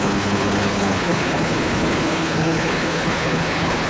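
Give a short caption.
Super Cub RC plane's electric motor and propeller heard from the onboard camera, with a loud steady hum over wind rush.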